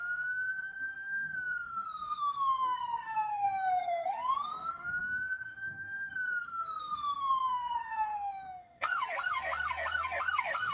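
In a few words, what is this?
siren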